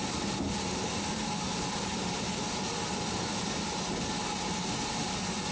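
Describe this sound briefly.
Heritage railway passenger carriage running steadily along the track, its wheels on the rails.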